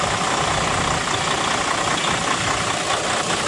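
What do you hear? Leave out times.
Detroit DD13 inline-six diesel engine of a 2012 Freightliner Cascadia idling steadily, heard close up in the open engine bay.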